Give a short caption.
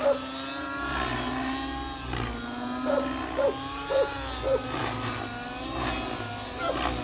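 Nitro glow engine of a radio-controlled helicopter flying overhead, its high whine wavering up and down in pitch as the load changes through the manoeuvres.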